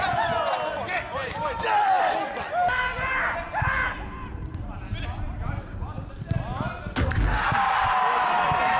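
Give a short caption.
Men on a football pitch shouting and cheering in long held calls, with a few sharp thuds in between.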